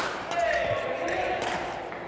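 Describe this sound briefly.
Badminton doubles rally: sharp strikes of rackets on the shuttlecock and shoes on the court floor in a large hall.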